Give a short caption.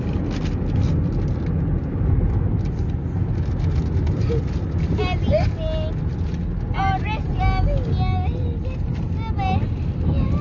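Steady road and engine noise inside a Chevrolet car's cabin while driving at highway speed, with faint voices now and then.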